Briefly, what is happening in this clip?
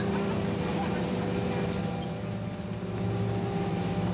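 Steady low hum of building plant equipment behind louvered metal vents.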